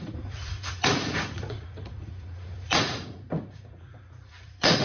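Hammer striking a tensioned Pitman arm puller three times, about two seconds apart, each blow sharp with a brief metallic ring: blows meant to shock the tight Pitman arm off the steering box shaft.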